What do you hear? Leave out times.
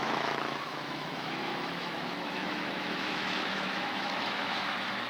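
Several hobby stock race cars running at speed on the track.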